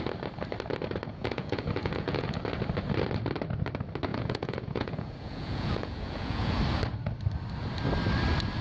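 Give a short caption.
Aerial fireworks display.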